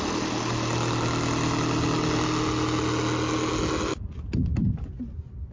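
Cordless jigsaw cutting a curve in a thin plywood wall panel, running steadily for about four seconds and then stopping abruptly. Two sharp knocks follow shortly after.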